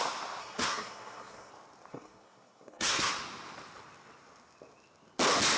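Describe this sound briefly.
Aerial fireworks display.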